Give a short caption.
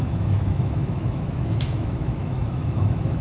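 Cabin noise inside an MTR East Rail Line R-Train, a Hyundai Rotem electric multiple unit, running at speed: a steady low rumble from the wheels and running gear on the track.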